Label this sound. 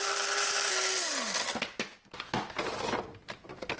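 coffee grinder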